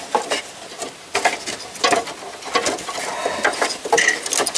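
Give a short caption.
New brake line being handled and fitted against the underside of the vehicle.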